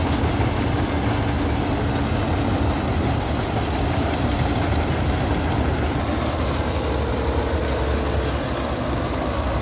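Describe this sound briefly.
Standard TSC-513 4x4 combine harvester running, its diesel engine and machinery giving a loud, steady, deep rumble with a constant hum.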